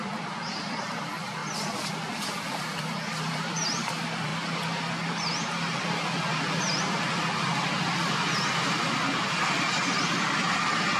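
Steady background of a motor vehicle engine running with road traffic noise, gradually getting a little louder. Over it, a short high chirp repeats about every second and a half.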